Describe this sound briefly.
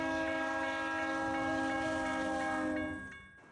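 Diesel locomotive air horn of CN 3803 sounding one long chord-like blast of several notes at a level crossing.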